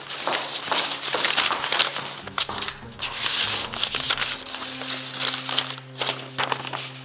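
Paper rustling and crinkling in quick, irregular crackles as a letter is opened and handled.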